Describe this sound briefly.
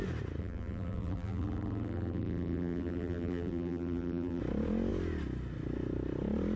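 ATV engine running steadily as it is ridden.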